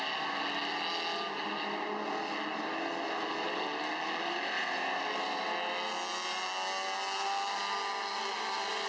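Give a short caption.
A pack of IMCA Sport Compact dirt-track race cars, four-cylinder compacts, racing together. Many engines run hard at once, their pitches rising and falling as the cars accelerate and lift through the turns, in a steady, loud din.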